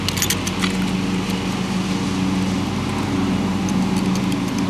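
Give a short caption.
A few light clicks from a utility knife being worked against a black cable to strip its outer jacket, over a steady low hum.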